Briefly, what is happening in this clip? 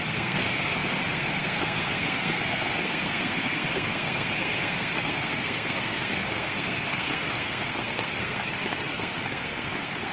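Heavy rain and floodwater with cars and motorbikes driving through the flooded street: a steady hiss of rain and water, with engine noise rising in it now and then.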